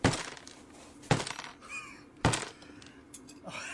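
A block of ice with LED work lights frozen inside is banged down onto a worktop three times, about a second apart, in an attempt to crack it open. The ice does not break.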